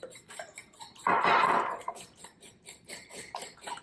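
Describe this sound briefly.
A fork beating eggs in a ceramic bowl, tapping quickly and steadily against the sides.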